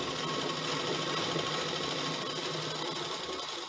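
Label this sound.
sewing machine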